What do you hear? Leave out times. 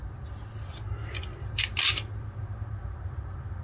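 Smith & Wesson M&P9 Shield EZ pistol being worked by hand.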